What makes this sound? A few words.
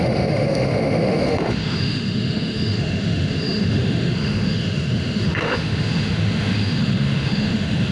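camping stove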